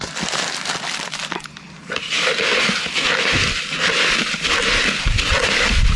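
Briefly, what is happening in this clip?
Plastic clicking and crinkling as a plastic jar is handled and opened.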